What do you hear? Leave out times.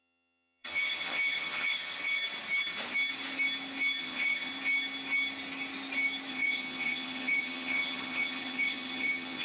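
Steel wire hanger PE powder coating machine running.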